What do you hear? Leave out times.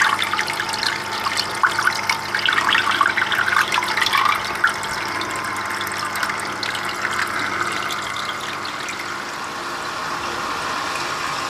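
GEX aquarista Multi Auto Cleaner in cleaning mode: water trickles and splashes from its filter cup back into the aquarium, with bubbles popping at the surface.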